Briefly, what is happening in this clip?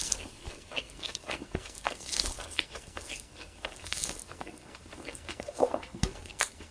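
Fingers mixing cooked rice with mashed greens on a steel plate, along with close-miked chewing: many short, sharp clicks and soft wet mashing, with a few longer, fuller mouth noises.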